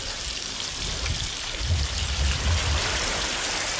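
Kahawai fillets sizzling steadily in melted butter in a pan over charcoal, with a low rumble swelling in and out around the middle.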